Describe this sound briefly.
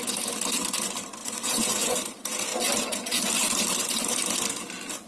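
Motors of a ball-and-plate balancing rig buzzing and chattering in irregular bursts as they tilt the plate back and forth to re-centre the metal ball after it is pushed off, with brief lulls in between.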